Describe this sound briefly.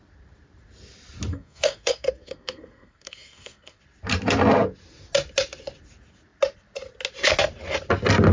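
Hard plastic Mrs. Potato Head parts being handled and pushed into the toy's plastic body.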